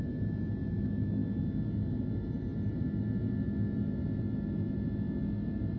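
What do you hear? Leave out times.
Jet airliner cabin noise while climbing out after takeoff: a loud, steady engine and airflow rumble with a thin, steady whine on top, heard from inside the cabin.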